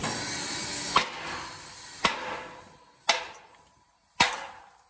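Sledgehammer striking a steel shaft and bearing, four blows about a second apart, each ringing briefly as it dies away. The shaft won't pull out of the trebuchet arm, so the bearing is being smashed to get it off.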